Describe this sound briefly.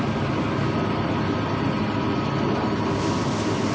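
Steady, loud running noise of an HDPE/PP thick-board extrusion line's machinery (motors, blowers and extruder).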